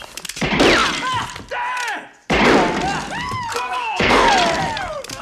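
Film soundtrack of a Western saloon fight: sharp impacts and shots with shouting voices and gliding, whining tones, with sudden loud hits about a third and two-thirds of the way through.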